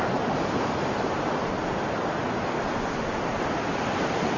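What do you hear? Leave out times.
Ocean surf.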